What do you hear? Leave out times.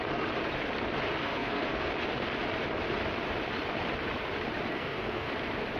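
Rockfall avalanche of lava blocks tumbling down the flank of Santiaguito's lava dome: a continuous rushing clatter of rock that slowly fades.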